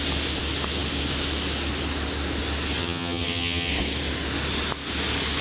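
Portable motor pump's engine running steadily at a constant speed, pumping floodwater through a layflat hose.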